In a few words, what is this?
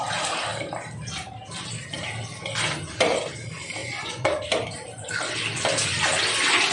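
kitchen tap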